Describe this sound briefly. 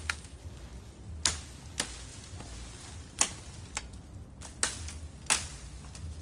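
Machete blade chopping at a bamboo cane, about ten sharp cracks at uneven intervals as the side branches are roughly trimmed off.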